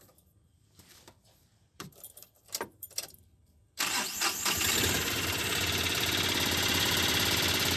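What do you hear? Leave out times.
A few faint knocks.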